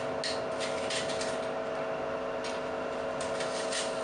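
Hand-held vegetable peeler scraping and clicking on an apple's skin in short, uneven strokes as the apple is peeled, the sharpest clicks about half a second in and near the end, over a steady low hum.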